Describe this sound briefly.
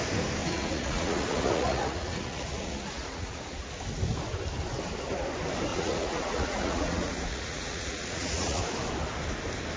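Small surf breaking and washing up onto a sandy, shelly beach, swelling louder a few times.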